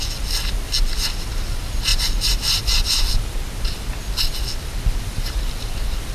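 Gloved fingers scraping and rubbing crumbly soil off a rusted iron fragment just dug from the ground, in short scratchy rasps that are busiest about two to three seconds in.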